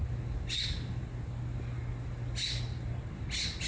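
A bird giving short calls, four in all, the last two close together near the end, over a low steady rumble that fades about three seconds in.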